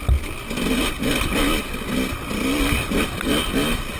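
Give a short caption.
Enduro dirt bike engine running under load on a rough trail, its revs rising and falling constantly as the throttle is worked.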